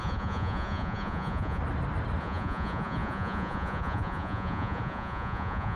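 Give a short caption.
Boeing 737-800's CFM56-7B jet engines rumbling as the airliner touches down and rolls out along the runway.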